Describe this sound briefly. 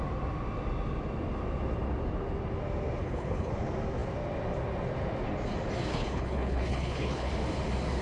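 Singapore MRT electric train pulling out of a station and running through the tunnel, heard from inside the carriage.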